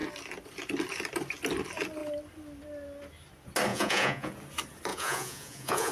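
A spoon stirring sugar into water in a plastic bowl to dissolve it for syrup, scraping round in a quick rhythm. A loud clatter comes about four seconds in, followed by scattered light knocks.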